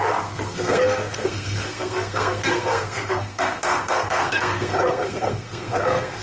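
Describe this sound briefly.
Chicken frying in oil and yogurt masala in a metal pot (the bhuna stage) sizzles, while a metal spatula stirs and scrapes against the pot in quick, repeated strokes.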